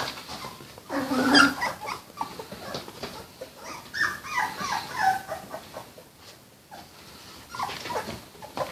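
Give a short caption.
Three-week-old puppies whimpering and squeaking in short, high calls. The calls come in several bouts with quiet gaps between.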